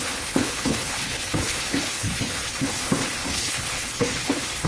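Chopped red onions sizzling in a little oil in a non-stick frying pan, stirred with a wooden spatula that knocks and scrapes against the pan two or three times a second.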